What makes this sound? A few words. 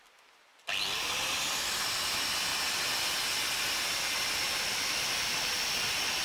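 angle grinder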